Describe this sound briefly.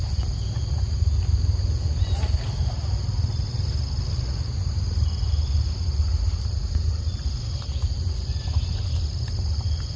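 Steady chorus of insects, a continuous high-pitched buzz that dips briefly now and then, over a low steady rumble, with a few faint short chirps and clicks.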